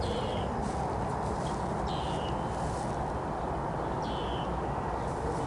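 A bird calling three times about two seconds apart, each a short note sliding downward, over a steady low outdoor background rumble.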